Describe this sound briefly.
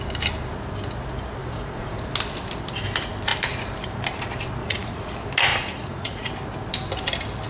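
Scattered small clicks and knocks of a metal conduit connector and its retaining nut being handled and threaded by hand onto a plastic camera housing.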